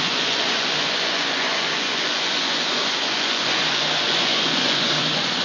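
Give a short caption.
Hornby Dublo A4 Pacific model locomotive with its horseshoe-magnet motor running along metal track, hauling two tinplate LNER coaches.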